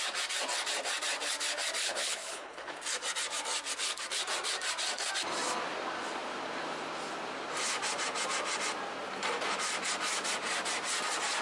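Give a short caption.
Hand sanding of body filler on a car's wheel-well lip.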